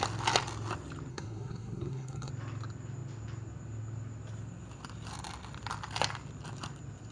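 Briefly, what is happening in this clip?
A cat crunching dry food pieces in several bouts of quick crunches with pauses between.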